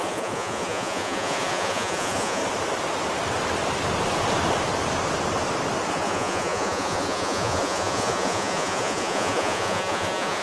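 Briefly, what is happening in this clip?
Sea waves washing onto the shore, with wind buffeting the microphone.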